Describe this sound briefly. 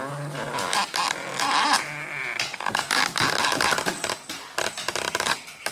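A Maltese and a Golden Retriever playing rough on a wooden floor: scuffling and many sharp clicks, with stretches of louder tussling and the odd dog sound.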